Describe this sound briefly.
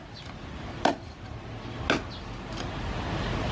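Meat cleaver chopping raw pork leg on a round wooden chopping block.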